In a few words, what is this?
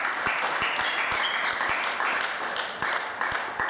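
table tennis ball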